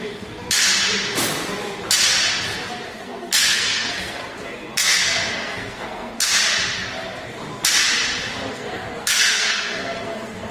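A sharp hit followed by a hissing swish that dies away, repeated evenly about every one and a half seconds, nine times.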